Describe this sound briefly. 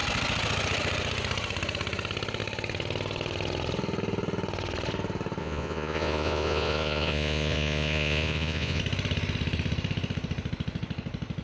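Small go-kart engine running under throttle as the kart is driven, with wind and road noise.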